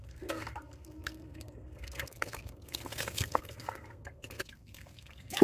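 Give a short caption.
Shallow pond water and wet mud splashing, sloshing and trickling in irregular bursts.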